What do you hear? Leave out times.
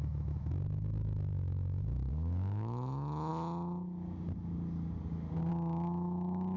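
Audi A4 3.0 quattro's V6 heard right at the tailpipe of its custom exhaust.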